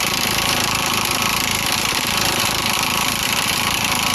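Nitrocat air impact wrench hammering steadily on a 24 mm nut, a continuous rapid rattle of blows as it spins the nut off the lower strut-assembly bolt.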